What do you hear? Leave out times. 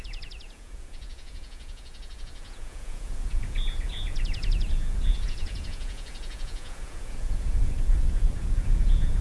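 Outdoor ambience fading in.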